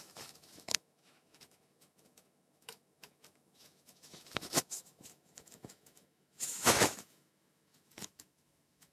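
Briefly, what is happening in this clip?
Scattered light clicks and crackles as a 1982 Monacor CDM-900/SW CRT monitor is switched on and its tube comes up, with a few short rustling bursts.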